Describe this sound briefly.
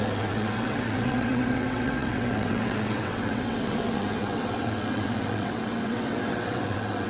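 1981 Hoover Concept 1 Power Drive upright vacuum cleaner (model U3103) running while being pushed back and forth over carpet: a steady motor hum whose pitch wavers slightly.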